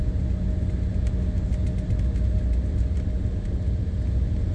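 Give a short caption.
Cabin noise of an Embraer 175's twin General Electric CF34-8E turbofans, heard from inside the passenger cabin while the jet taxis: a steady low rumble with a constant engine hum and faint rattles.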